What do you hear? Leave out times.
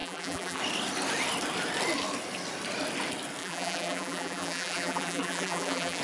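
Indistinct voices of people talking and calling out.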